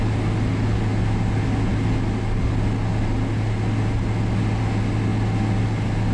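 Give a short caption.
Steady cabin noise inside a Boeing 777-300ER taxiing out for takeoff: a constant low hum under an even hiss of the cabin air supply.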